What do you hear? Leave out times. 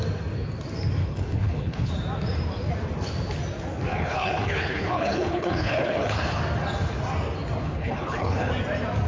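Indistinct voices and shouts of players echoing in a large gym.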